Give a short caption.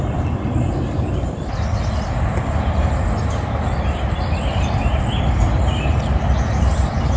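Outdoor ambience: birds chirping in short bursts over a steady low rumble.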